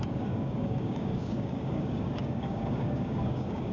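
Steady, even cabin rumble of an Airbus A340-300 on final approach, heard from inside the passenger cabin, with a few faint ticks over it.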